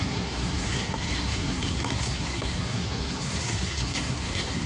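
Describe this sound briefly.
Marinated meat sizzling loudly on a hot grill pan over a portable gas stove.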